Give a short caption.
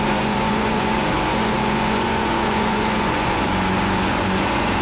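Johnson 140 hp V4 two-stroke outboard cold-started on a hose.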